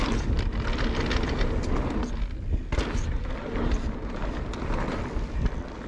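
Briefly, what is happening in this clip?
Orbea Rise electric mountain bike riding fast down a gravel trail: steady wind rush over the camera microphone with tyres rolling on loose stones and repeated rattles and knocks from the bike over bumps.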